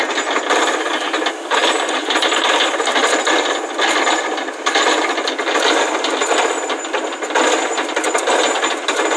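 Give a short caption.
Heavy machinery at work.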